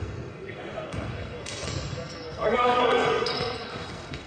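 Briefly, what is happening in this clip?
Basketball game sounds echoing in a gym: a ball bouncing on the hardwood floor, short high sneaker squeaks and players calling out.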